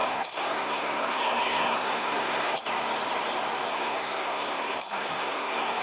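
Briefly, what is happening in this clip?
Insects calling at dusk.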